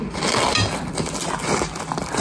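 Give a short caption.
Thin plastic wrap crinkling and crackling in irregular bursts as it is peeled off a ball of fufu.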